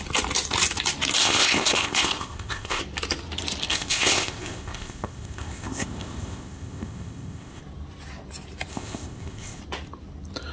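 Paper sticker packet being torn open and its wrapper crinkled, a dense crackle for about four seconds, loudest about one and a half seconds in, then only faint scattered ticks of handling.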